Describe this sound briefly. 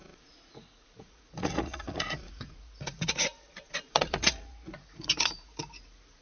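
Lightweight aluminium camping pots, kettle and metal folding cutlery clinking and clattering as they are handled and stacked, the kettle being nested into the pan.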